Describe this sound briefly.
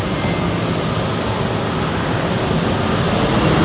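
Busy street traffic: cars and motor scooters running and passing close.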